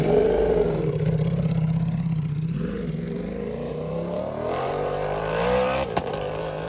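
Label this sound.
motorcycle engine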